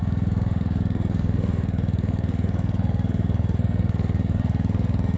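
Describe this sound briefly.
Small gasoline engine of a tracked two-stage snowblower running steadily under load as it throws snow.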